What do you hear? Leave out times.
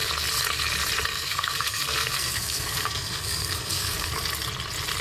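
Pieces of pork skin frying in hot fat in a metal pot: a steady sizzle full of small crackles and pops.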